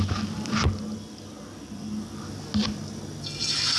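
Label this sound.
frying food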